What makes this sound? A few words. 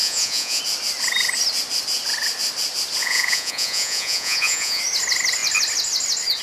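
frogs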